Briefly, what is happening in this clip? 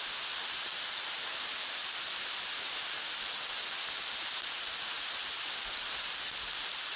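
Steady spring rain falling on forest leaves.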